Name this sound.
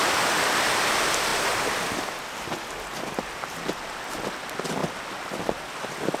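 waterfall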